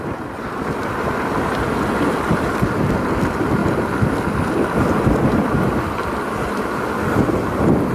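Steady rushing wind noise on the microphone with low road rumble from an electric unicycle's tyre rolling on pavement while riding.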